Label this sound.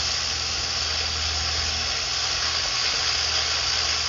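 MIG welder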